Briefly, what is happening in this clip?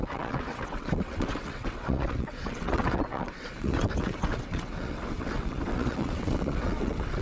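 Wind buffeting an action camera's microphone as a mountain bike rolls fast down a dirt forest trail, with tyre noise and a steady run of short rattles and knocks from the bike over the rough ground.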